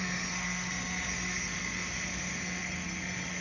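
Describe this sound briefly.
Glow-fuel two-stroke engine of a nitro radio-controlled boat running flat out at steady revs, heard across the water as an even, high whine that slowly fades as the boat moves away.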